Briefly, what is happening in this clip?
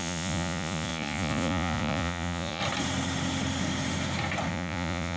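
Manitou TLB 740S backhoe loader's diesel engine running steadily under hydraulic load as the backhoe digs. A few short clatters come from the bucket striking soil and stones.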